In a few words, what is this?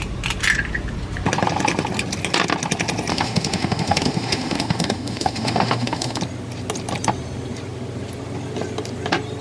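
chopsticks whisking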